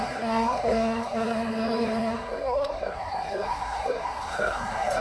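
Emergency vehicle sirens: one siren yelping in rapid falling sweeps, about three a second, over a slower wailing tone. A horn sounds in short repeated blasts until about halfway, when it stops.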